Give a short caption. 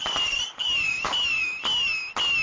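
Whistling fireworks going off in quick succession.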